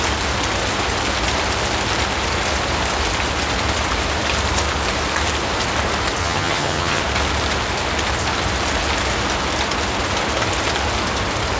Soundscapes > Urban
You can hear light to moderate rain. Recorded in the city of Munich, in a garden. The microphone was placed in a wooden garden house, with the door open for the recording. Near the garden house, there was a tree with many leaves on which the rain was falling. Occasionally, you can hear birds chirping and public transportation, but very subtly. The main sound is the rain.